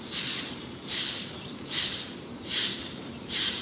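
Soft grass broom sweeping loose grit across a rough concrete slab, about five brisk strokes at a little under one per second, each a short scratchy swish.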